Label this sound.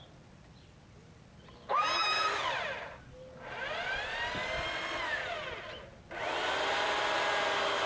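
electric drill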